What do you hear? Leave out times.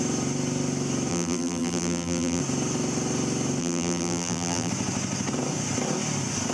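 Yamaha WR250X's 250 cc single-cylinder four-stroke engine running through a Dubach Racing NS-4 slip-on exhaust.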